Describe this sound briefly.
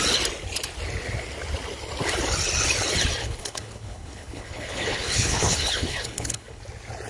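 Small waves washing onto the shore.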